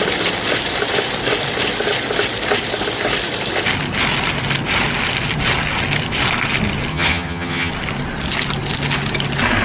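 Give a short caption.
A disposable plastic glove crinkling and rustling as a hand mixes rice with anchovies and seaweed in a bowl.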